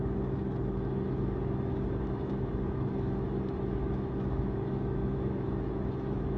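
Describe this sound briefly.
Iveco Midirider bus with its Iveco Tector 6 six-cylinder diesel running steadily at an unchanging engine speed.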